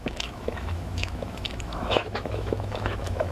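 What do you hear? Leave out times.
Close-up eating of a cream-frosted sponge layer cake: a spoon scooping through the cake and cream, with wet chewing and mouth sounds in many short sticky clicks and smacks.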